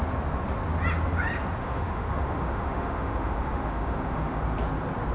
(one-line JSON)
{"title": "Wilsonova, Maribor, Slovenia - corners for one minute", "date": "2012-08-20 19:13:00", "description": "one minute for this corner: Wilsonova 13", "latitude": "46.56", "longitude": "15.66", "altitude": "263", "timezone": "Europe/Ljubljana"}